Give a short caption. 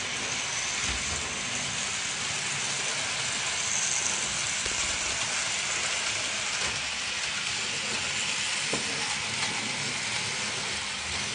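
N gauge model locomotive running its train of coaches around the track: a steady whirring hiss from the small motor and wheels, with a few faint clicks.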